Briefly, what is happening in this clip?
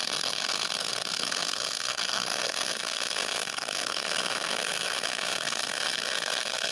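Electric arc welding on steel.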